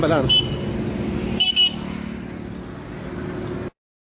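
Roadside traffic at night, with a vehicle engine humming nearby and two short horn beeps in quick succession a little under two seconds in. The sound cuts out completely for a moment near the end.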